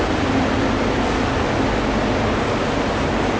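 A steady, even rushing noise with no separate sounds in it, like the background of an air-conditioned room.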